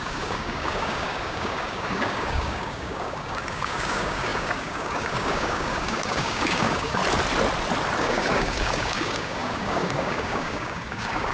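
Steady wind across the microphone and small waves washing onto a sandy beach, with occasional splashes from a hooked fish thrashing in the shallows.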